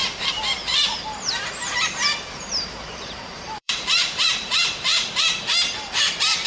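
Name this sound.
parrot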